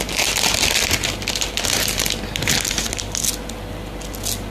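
Packaging crinkling and crackling as it is handled, a quick dense run of crackles that dies away about three and a half seconds in.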